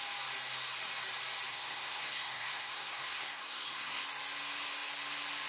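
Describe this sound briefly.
Electric angle grinder with a sanding disc grinding rust off a steel machete blade.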